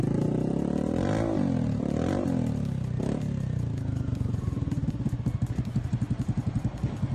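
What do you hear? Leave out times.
Motorstar Easy Ride 150N scooter's single-cylinder 150cc engine idling through a Villain carbon muffler with its silencer insert removed, giving a loud, full exhaust note. The throttle is blipped several times.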